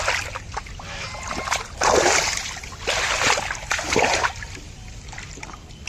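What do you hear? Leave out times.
Irregular splashing and sloshing in shallow muddy water as fish are chased and grabbed by hand.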